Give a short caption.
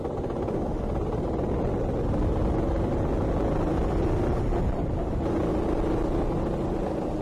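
Racing kart engine running hard, heard from a camera mounted on the kart. Its pitch climbs and falls several times as the kart speeds up along the straights and slows for corners.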